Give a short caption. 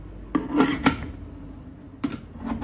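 Clicks and knocks of an aluminium puttu steamer's lid and tubes being handled.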